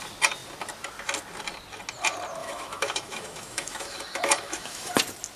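Irregular metallic clicks and clinks of a hand tool tightening 10 mm nuts on threaded studding to hold a belt sander down.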